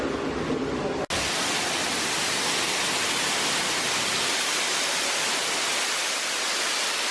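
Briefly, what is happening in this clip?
Steady, even rushing of falling water from an indoor waterfall feature.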